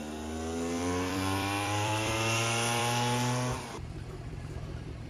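Small motor scooter engine accelerating away, its pitch rising steadily for several seconds; the sound cuts off suddenly about three and a half seconds in.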